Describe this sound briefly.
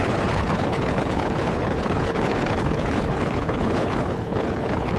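Motorboat running at speed across choppy water: the boat's engine and water noise mixed with heavy wind buffeting on the microphone, and a faint steady hum underneath.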